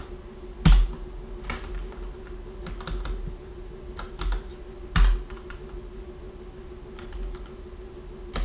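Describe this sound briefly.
Computer keyboard being typed on slowly and unevenly: single keystrokes with pauses between them, a few of them louder.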